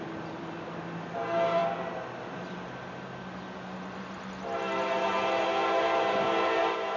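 Horn of an approaching Norfolk Southern diesel freight locomotive, sounding several notes together as a chord: a short blast about one and a half seconds in, then a long blast starting about four and a half seconds in, over a steady low hum.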